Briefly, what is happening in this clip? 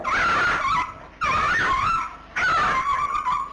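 Small dog yelping and shrieking in pain and fear while being attacked by two larger dogs.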